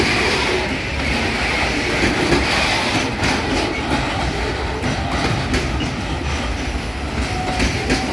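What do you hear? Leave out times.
Freight train wagons loaded with containers and tank containers rolling past: a steady rumble and clatter of wheels on the rails.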